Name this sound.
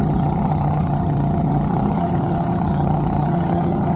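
motorcycle engine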